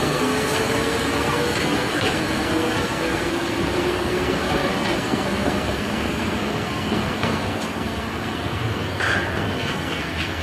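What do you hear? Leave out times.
Merseyrail electric multiple unit pulling away and accelerating.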